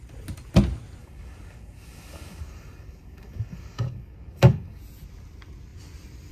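Wooden cabinet door pulled open by its metal handle, with a sharp knock about half a second in. Then a small minibar fridge door is pulled open: a couple of soft clicks, then a loud knock just before four and a half seconds in.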